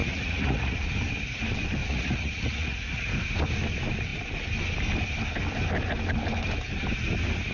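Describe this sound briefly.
Mountain bike riding fast down a dirt forest trail, heard from a camera mounted on the bike: wind buffeting the microphone over tyre rumble and rattling from rough ground. A steady high-pitched buzz runs through it and cuts out briefly a few times.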